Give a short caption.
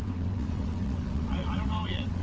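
Inside the cab of a moving 1957 Chevy pickup, its twin-turbo destroked 6-litre V8 drones steadily, with a man talking intermittently over it.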